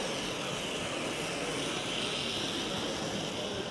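Electric motor of a small OO9 narrow-gauge model locomotive whining as it runs along the track. The pitch dips in the first second, then rises and holds steady.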